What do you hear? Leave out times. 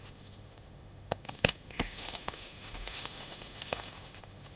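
Fresh blocks of Sports Chalk gym chalk, wetted with water, crushed and crumbled between bare hands: irregular crunches and crackles.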